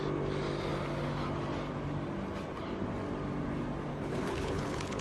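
A steady mechanical hum of a motor or engine running, with a few light clicks about four seconds in.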